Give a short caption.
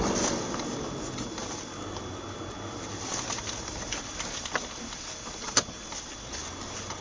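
Vehicle engine and road noise heard from inside the cabin while driving, steady, with a few sharp clicks or knocks.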